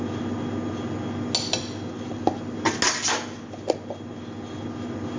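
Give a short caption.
A metal spoon clinking against a cooking pot and a jar.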